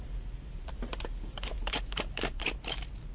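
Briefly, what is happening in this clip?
Clicks, taps and scratching of hands opening the case of a UNI-T UT123D multimeter.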